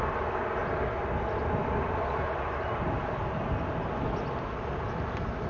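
Boeing 737-800's CFM56-7B turbofan engines running at low thrust as the airliner taxis and turns: a steady jet rumble and hiss with a faint hum.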